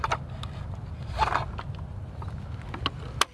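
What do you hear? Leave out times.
A crossbow being cocked by hand with a foot in its stirrup: scattered clicks and scrapes of the string and stock.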